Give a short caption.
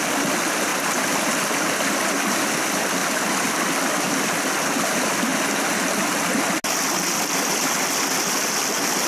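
Steady rushing and babbling of a shallow, rocky forest stream.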